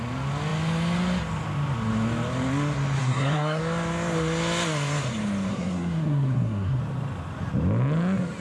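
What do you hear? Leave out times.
BMW E30 rally car's engine revving hard on a gravel stage, its pitch climbing and dropping over and over as it changes gear and lifts off for corners.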